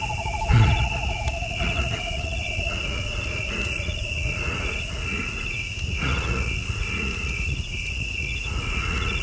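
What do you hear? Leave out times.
Cricket-like insect chirping: a steady high trill with regular pulses.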